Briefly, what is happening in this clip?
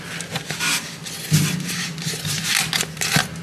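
Plastic clicks and scraping as a spout fitting is screwed and worked onto a plastic gear-oil bottle.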